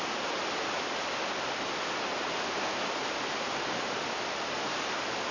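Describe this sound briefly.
Steady, even rushing noise of outdoor ambience at the cliff, with no rise and fall, and a few faint ticks here and there.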